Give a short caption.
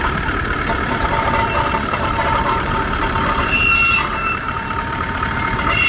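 A four-wheel-drive vehicle's engine running steadily at idle.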